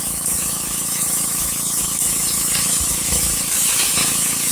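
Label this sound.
water spray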